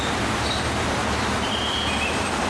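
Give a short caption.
Steady roar of traffic and car engines, an even noise with a low hum underneath.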